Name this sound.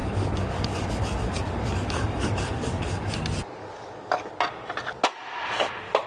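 cloth rubbing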